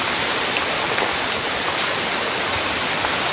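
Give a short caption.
Heavy rain pouring onto palm fronds and thick leafy trees, a steady hiss.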